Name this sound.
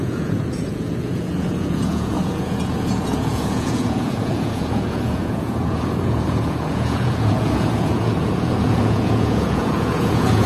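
truck engine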